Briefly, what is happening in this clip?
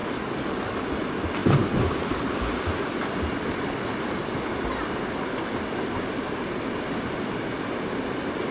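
Rushing water of a mountain valley stream's rapids, a steady rush.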